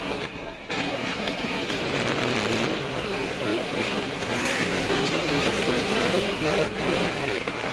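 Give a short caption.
Steady rush of wind and road noise from a road bike racing at about 30 mph, heard through a Contour HD action camera's microphone.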